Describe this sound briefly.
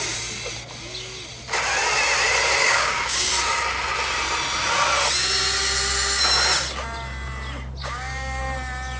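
Small electric motors of a Huina radio-controlled excavator whining as its arm and bucket are worked. The whines come in several runs that start and stop.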